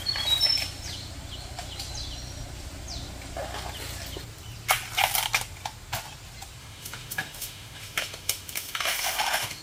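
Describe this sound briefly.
Irregular crackling and tearing of dry plant material being handled by hand, in short clusters.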